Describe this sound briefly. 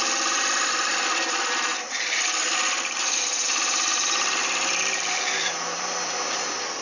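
A gouge cutting a spinning block of ash wood on a wood lathe: a loud, continuous scraping hiss as shavings come off.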